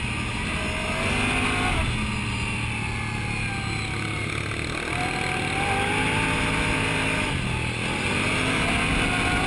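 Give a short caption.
Can-Am ATV engine running under way on a dirt trail, its revs rising and falling again and again as the rider accelerates and eases off.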